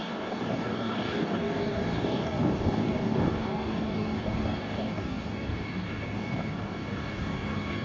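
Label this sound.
train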